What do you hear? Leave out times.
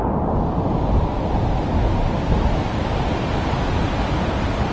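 Car driving on rain-wet city streets: steady road and tyre noise with a deep rumble and the hiss of wet tyres.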